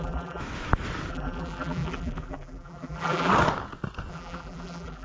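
Wind buffeting an outdoor camera microphone: a steady low rumble and hiss, with a sharp click about half a second in and a brief louder hiss just past the middle.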